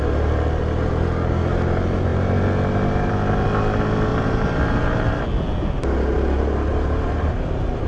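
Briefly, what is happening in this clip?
Single-cylinder sport motorcycle engine running under way.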